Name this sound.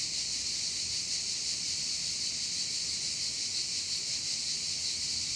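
insects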